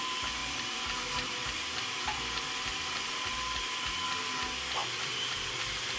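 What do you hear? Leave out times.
Countertop blender running steadily at full speed, liquefying chunks of celery, frozen pineapple, ginger and nopal with water into green juice.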